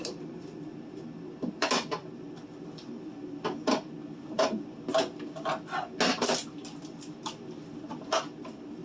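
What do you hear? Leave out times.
Food containers and bottles being moved around on refrigerator shelves: irregular knocks and clatter of items set down and shifted, with a steady low hum underneath.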